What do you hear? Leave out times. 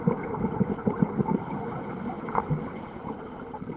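Scuba diver breathing through a regulator underwater.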